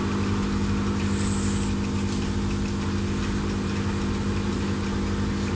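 Aquarium pump humming steadily, a low even drone with a faint hiss of water over it.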